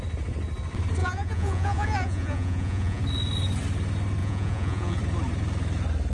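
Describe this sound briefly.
Auto-rickshaw engine running under way, a steady low drone heard from inside the open cabin.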